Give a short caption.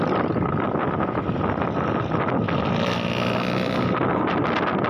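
Wind buffeting the microphone of a moving motorbike, over its running engine and the road noise of street traffic.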